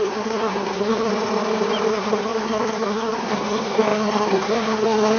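Insects buzzing steadily, a low droning hum of several layered tones, with two faint high chirps about one and a half and three and a half seconds in.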